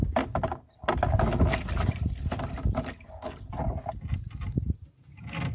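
Wire-mesh fish trap rattling and knocking as ides are shaken out of it into a plastic bucket, with the fish thudding and flapping.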